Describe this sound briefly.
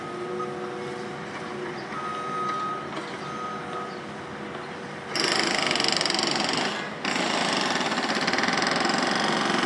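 Steady, loud mechanical din from construction machinery.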